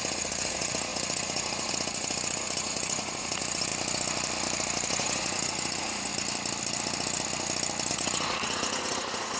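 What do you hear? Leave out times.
Homelite 30cc two-stroke trimmer engine, converted to swing a model-aircraft propeller, running at speed.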